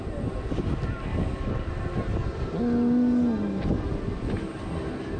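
Amusement ride running: a steady rumble and rattling with scattered clicks. About three seconds in, a held tone sounds for about a second and dips in pitch as it ends.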